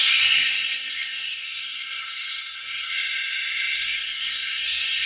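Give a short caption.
Cox .049 two-stroke glow engine running at high revs with a high, steady whine up close.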